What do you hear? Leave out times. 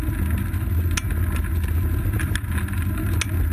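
Steady low rumble of wind and road vibration picked up by a seat-post-mounted GoPro Hero 2 on a moving bicycle.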